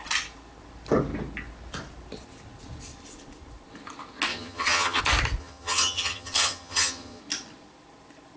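Plastic clicks and scrapes from handling a Sony RX10 III camera: its battery door is opened, the battery is pulled out and pushed back in, and the door clicks shut. The sharpest clicks come about four and a half to six and a half seconds in.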